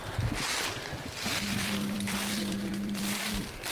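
Footsteps crunching and rustling through dry fallen leaves, several steps in a row. A steady low hum runs from about one and a half seconds in until shortly before the end.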